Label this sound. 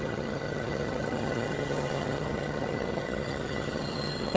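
car horn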